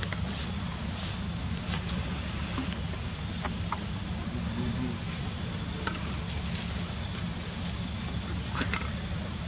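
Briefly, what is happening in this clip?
Insects chirping in short, high, repeated pulses, in little groups, over a steady low hum.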